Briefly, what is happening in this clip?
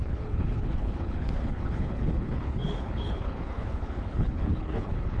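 Busy road traffic heard while moving through it: a dense, steady low rumble of vehicle engines and tyres.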